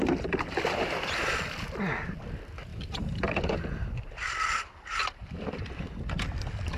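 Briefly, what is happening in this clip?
Hooked fish splashing and thrashing at the surface beside a kayak, with water slapping the hull and wind buffeting the microphone.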